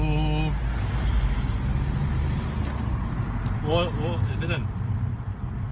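Steady low engine and road rumble of a car being driven, heard from inside the cabin. A voice holds a note briefly at the start and calls out a few syllables about four seconds in.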